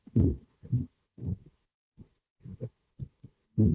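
About eight or nine soft, low, muffled thumps at irregular intervals, each brief, with silence between them.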